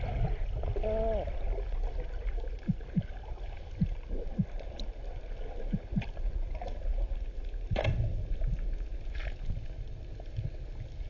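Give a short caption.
Underwater water noise picked up through an action camera's housing.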